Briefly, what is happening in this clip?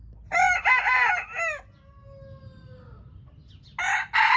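Roosters of various chicken breeds crowing one after another.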